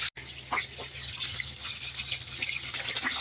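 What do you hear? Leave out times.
Whole fish deep-frying in a pan of hot oil.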